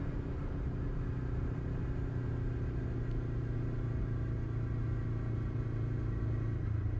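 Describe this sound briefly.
Honda CBF500's parallel-twin engine running steadily at cruising speed under way, over a steady rush of wind.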